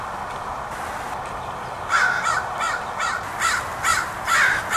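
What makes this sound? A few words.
crow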